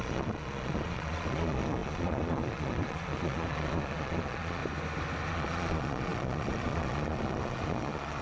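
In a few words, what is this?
tractor engine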